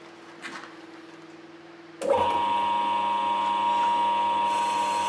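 Small metal lathe running with a steady hum; about two seconds in, the cutting tool bites into the spinning die and a sudden loud, steady, high-pitched cutting squeal takes over.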